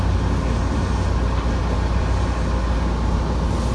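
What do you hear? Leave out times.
Station platform ambience.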